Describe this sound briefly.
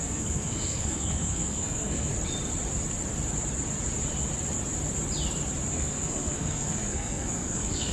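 Steady high-pitched drone of a forest insect chorus.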